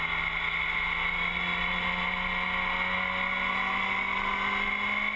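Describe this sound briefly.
Motorcycle engine running at speed, heard from a camera on the bike's tail.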